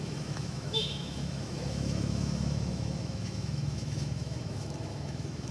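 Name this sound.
monkey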